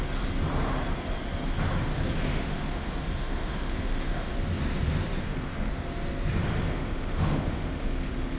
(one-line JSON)
{"title": "Zhongli Station, Taoyuan City - At the station platform", "date": "2017-02-07 17:39:00", "description": "At the station platform, The train arrives and departs", "latitude": "24.95", "longitude": "121.23", "altitude": "139", "timezone": "GMT+1"}